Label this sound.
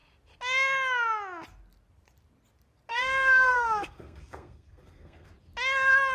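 cat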